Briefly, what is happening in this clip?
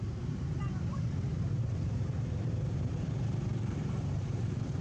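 Steady low outdoor background rumble with faint, indistinct voices.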